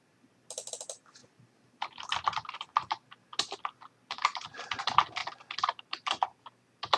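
Typing on a computer keyboard: a quick run of key clicks as a phrase is typed, after a short cluster of clicks and a brief pause near the start.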